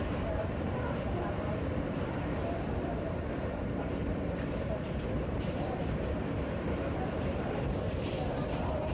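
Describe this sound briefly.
New York City subway train running on an elevated line, heard from inside the car: a steady rumble of wheels on the rails.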